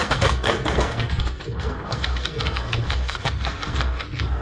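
Airsoft guns firing in close quarters: rapid clicking bursts, densest about the first half-second, then scattered shots and BB hits, over repeated low thuds.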